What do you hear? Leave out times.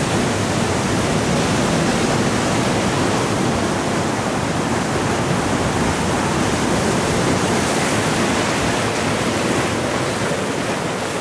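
Ocean surf washing in over rocks and sand.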